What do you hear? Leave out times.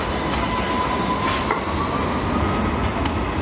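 Alstom Citadis 305 tram set passing close by: a low rumble of steel wheels on the rails.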